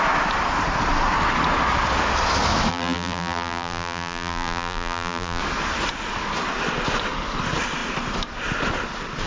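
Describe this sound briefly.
Traffic noise from a motor vehicle passing close by.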